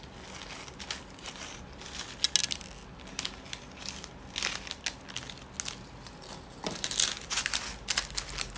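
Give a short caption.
Small clear plastic seasoning sachets crinkling in irregular bursts of sharp crackles as they are handled, squeezed and shaken to empty out chili-flake topping.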